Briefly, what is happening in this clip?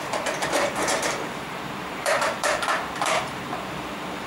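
A small screwdriver turning out the back-cover screws of a plastic Orpat timepiece case: irregular clicks and short scrapes of the tool on the screw heads and plastic, in scattered clusters.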